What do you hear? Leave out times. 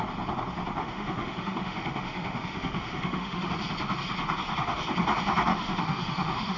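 DB class 050 2-10-0 steam locomotive working a train.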